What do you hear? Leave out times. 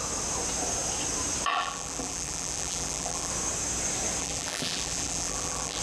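Sharp clicks and light knocks of hard parts being handled and pressed together, as a chain slider and its small metal inserts are fitted onto a 1983 Honda XL600R's swing arm.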